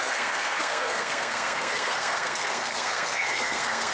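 Audience applauding steadily at the close of a comedy routine.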